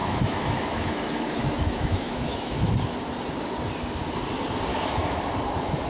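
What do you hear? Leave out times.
Steady, high-pitched chorus of insects in roadside forest.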